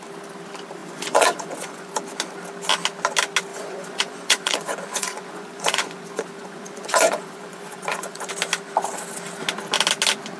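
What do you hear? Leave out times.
Cardboard and balsa model parts handled and set down on a cutting mat: scattered light taps, clicks and rustles, with a few sharper knocks. A faint steady hum runs underneath.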